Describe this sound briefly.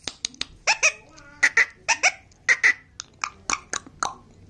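Indian ringneck parrot giving a rapid series of short, sharp squawks and chirps in quick clusters.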